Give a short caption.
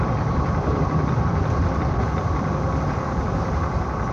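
KiHa 66 series diesel railcar running at speed, heard from inside the car.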